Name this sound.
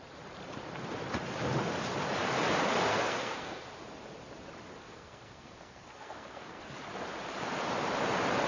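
ocean waves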